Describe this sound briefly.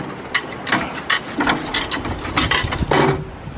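Irregular metallic clicks and clanks from a small crane's lifting gear as an inflatable dinghy is craned out of the water on a bridle.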